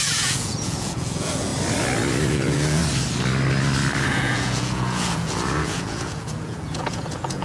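Motorbike engines running and revving, the engine note rising about three seconds in and dropping again a couple of seconds later.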